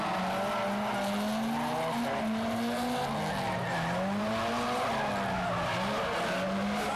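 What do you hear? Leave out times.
Drift cars sliding around a tarmac track: engines revving up and down over and over, with tyre squeal.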